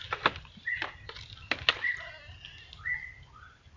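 A bird calling, four short whistled notes about a second apart, over sharp clicks and crackles of a hand working through wet leaf litter and mud; the clicks are the loudest sounds.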